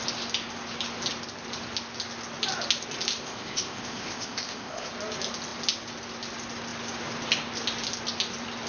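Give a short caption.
Steady winter rain falling, with close, irregular drips and patters of drops on the wet patio and pool surround, over a steady low hum.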